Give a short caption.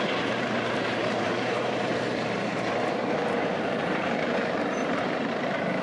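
Helicopter rotor and engine noise as the helicopter flies away low over the water.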